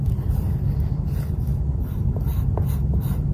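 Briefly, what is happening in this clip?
Green coloured pencil shading on drawing paper: repeated scratchy strokes as the pencil fills in an area, over a steady low hum.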